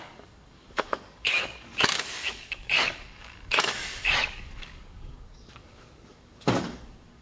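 A wrench working a fastener on the hub of a wood chipper's twin-disc clutch: a couple of clicks, then about six short, noisy bursts spread over several seconds as the hub is worked loose.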